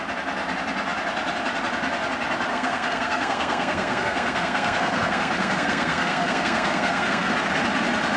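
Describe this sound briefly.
Narrow-gauge steam locomotive 155 climbing a mountain grade, its steam exhaust and running noise a steady rush that grows louder as it approaches.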